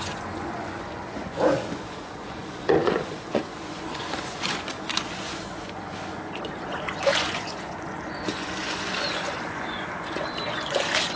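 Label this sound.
pouring liquid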